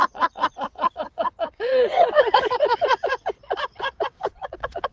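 Small dogs play-fighting, giving a fast run of short, pitched yaps, about five a second.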